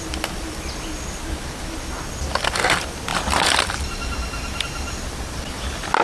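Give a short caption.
Outdoor ambience: a steady low rumble with birds chirping in short high calls and trills.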